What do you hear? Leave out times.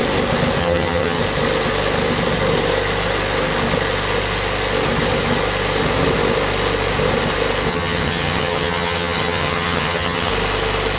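Kobalt 6-amp one-handed orbital reciprocating saw running steadily in full orbit mode, its blade sawing into a thick, dry glulam beam.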